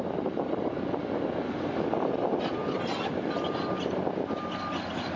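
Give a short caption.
Heavy diesel engines of construction machinery running steadily.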